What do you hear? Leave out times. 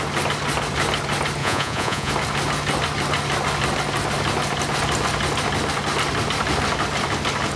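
Rail-grinding train at work: its rotating grinding stones rasp against the rails with a harsh continuous hiss over the running machinery.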